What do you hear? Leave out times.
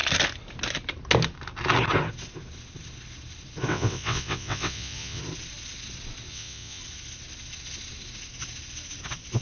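Dry gold paydirt is poured from a bag into a stainless-steel mesh kitchen strainer.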